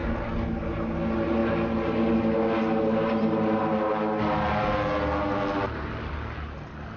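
Drone of a formation of four Pitts Special aerobatic biplanes' piston engines and propellers passing overhead. It builds to its loudest in the middle, then drops away sharply about five and a half seconds in, leaving a fainter drone.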